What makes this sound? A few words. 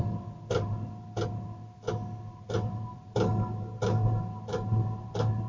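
diesel heater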